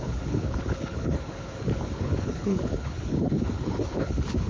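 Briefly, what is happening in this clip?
Wind buffeting the microphone over the wash of water around a small boat, with a few scattered knocks and clicks.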